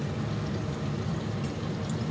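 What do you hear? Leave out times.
Prawns cooking in masala in a metal kadhai: a steady sizzle and bubble of frying, with a few faint ticks.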